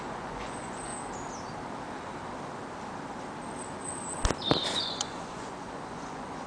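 Small birds giving high, thin chirps over a steady outdoor background hiss, with a short cluster of sharp clicks and chirps about four seconds in.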